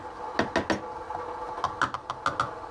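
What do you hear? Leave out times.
Scattered light clicks and knocks over a steady hum.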